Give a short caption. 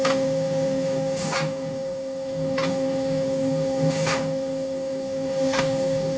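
Industrial machine running with a steady hum, its pivoting limit-switch bracket cycling back and forth.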